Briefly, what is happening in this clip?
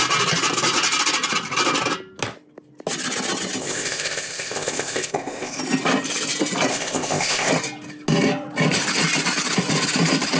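Hand tools working on a rusty steel fan housing.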